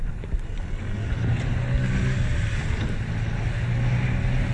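Outboard motor driving an inflatable dinghy across choppy water, a steady drone that comes in clearly about a second in, over wind and rushing water.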